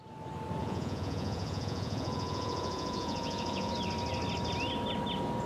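Outdoor ambience: birds chirping, with a fast high trill and a run of quick falling chirps over a low rumble. A faint steady tone runs underneath from about midway.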